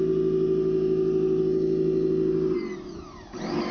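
Pressure washer running with a steady hum while blasting into a pumpkin, then cutting off nearly three seconds in. A short rush of noise follows near the end.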